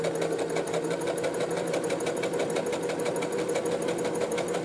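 Electric sewing machine running at a steady speed, sewing a straight-stitch seam through fabric: a constant motor hum with rapid, even needle clatter, cutting off suddenly at the very end.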